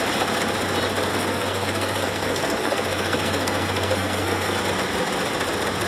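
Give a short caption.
Kubota DC-70 rice combine harvester's diesel engine running under load while it cuts and threshes rice, a loud steady mechanical drone.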